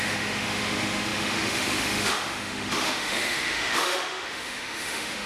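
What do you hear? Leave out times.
A steady low mechanical hum, with a dozen or so sharp knocks and clunks as the SUV's doors are opened and handled.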